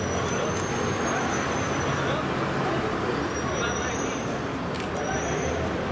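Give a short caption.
Street traffic noise.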